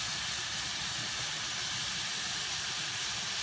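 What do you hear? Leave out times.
Steady hiss of a pot of water heating toward a simmer on a lit gas burner.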